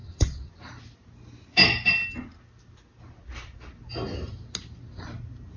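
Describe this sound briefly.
Small hard objects handled on a surface: a few sharp clicks and a short clinking rattle.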